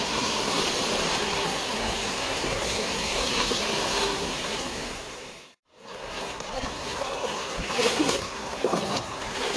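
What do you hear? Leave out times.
Sea waves washing onto the beach in a steady rush.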